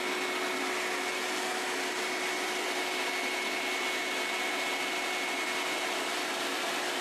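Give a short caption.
A 6-horsepower, 16-gallon shop-vac starts suddenly and runs steadily with an even hum, pulling air through its hose and a cyclone separator. The hose nozzle sucks up fine sawdust and sanding dust from a wooden tabletop.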